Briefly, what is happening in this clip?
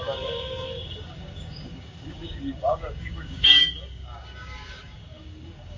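Vehicle horns tooting.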